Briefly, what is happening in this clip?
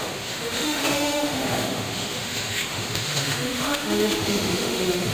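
Indistinct voices of people talking in the background, over a steady hum of room noise.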